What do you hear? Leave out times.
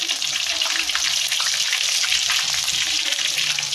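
Chicken pieces deep-frying in hot oil in a wok, nearly done: a dense, steady crackle and sizzle of fine pops, with a ladle turning the pieces through the oil.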